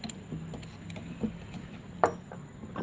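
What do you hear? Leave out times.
Scattered sharp metal knocks and clicks from a screwdriver levering at the housing of a small electric water pump being taken apart.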